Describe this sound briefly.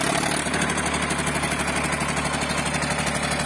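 Diesel engine of an open-frame generator running steadily, just after a cold start.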